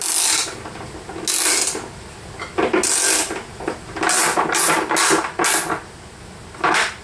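Socket ratchet clicking in about eight short bursts with pauses between, tightening the nut that holds a heavy cable lug on an inverter's battery terminal stud.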